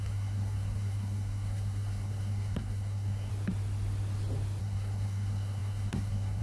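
Three sharp computer mouse clicks, the second less than a second after the first and the third about two and a half seconds later, over a steady low electrical hum and hiss.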